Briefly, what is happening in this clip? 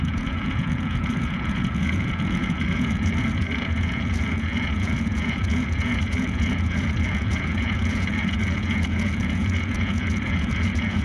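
Steady, loud rushing of wind and rolling tyres on a camera moving at speed behind a track bicycle, with a constant low hum and no breaks.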